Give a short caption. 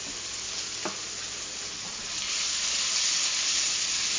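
Brussels sprouts with bacon and butter sizzling in a stainless steel skillet as the butter melts in.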